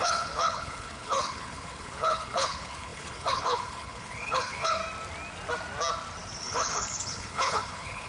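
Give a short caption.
Geese honking over and over, short calls in quick irregular runs.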